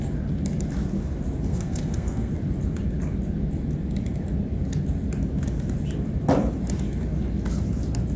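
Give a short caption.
Computer keyboard typing, scattered faint key clicks over a steady low room hum.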